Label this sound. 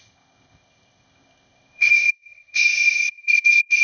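steam whistle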